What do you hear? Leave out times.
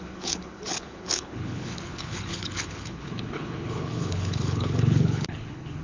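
Climbing perch (koi) fish being scaled by scraping it against a bonti blade.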